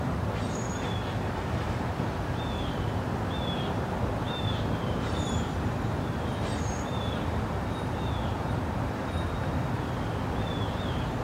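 Encon (Crompton Greaves) Princess ceiling fan running steadily, a low even hum and air noise. Small birds chirp faintly over it, short high notes repeated about once or twice a second.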